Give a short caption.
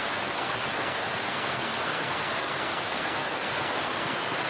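Waterfall: water cascading down rock steps in a constant, loud rush with no breaks.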